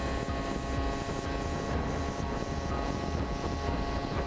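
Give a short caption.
Piaggio Ciao moped's tuned single-cylinder two-stroke engine, fitted with a Malossi 46.5 mm cylinder kit and an MHR reed valve, running at steady high revs under way, with wind on the microphone.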